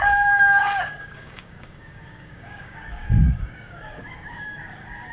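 A rooster crowing, its long call ending about half a second in, followed by fainter crows from other roosters. A dull low thump about three seconds in.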